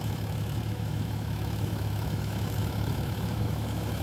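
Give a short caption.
Diesel tractor engine running steadily as a low drone while the tractor tills a muddy field.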